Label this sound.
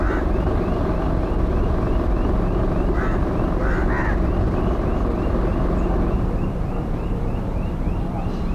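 train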